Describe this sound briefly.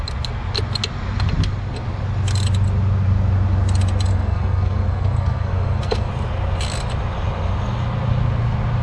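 Scattered metal clicks and clinks of a wrench tightening the thermostat-cover bolts on an outboard motor, over a steady low rumble.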